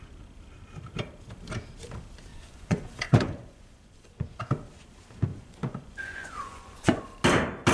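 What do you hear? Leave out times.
Mallet knocking the two halves of a Tomos A35 moped engine case together, seating the heated case half over the crank and shafts.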